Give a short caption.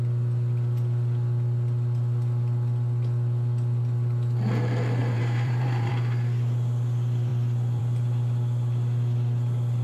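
Early-1950s Sheldon metal lathe running with a steady electric hum while a drill or reamer in the tailstock is fed through the bore of a gear.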